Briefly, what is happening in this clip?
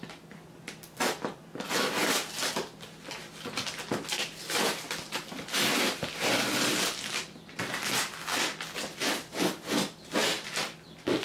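Packing tape being ripped by hand off a cardboard box.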